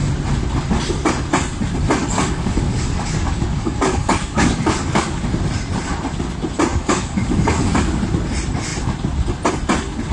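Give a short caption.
Long-distance passenger train carriages rolling past, their wheels clacking sharply and irregularly over rail joints over a steady rumble.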